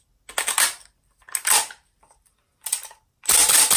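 Type 89 gas-blowback airsoft rifle being handled as its magazine is inserted: several short clacks and rattles of magazine against receiver, the loudest near the end as it seats.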